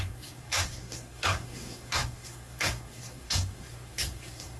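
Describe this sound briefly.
Bare feet stamping on a paper sheet on a wooden floor.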